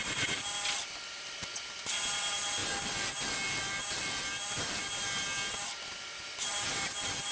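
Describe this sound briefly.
Bowl gouge cutting a spinning wood-and-acrylic resin blank on a wood lathe: a loud, hissing scrape in long passes.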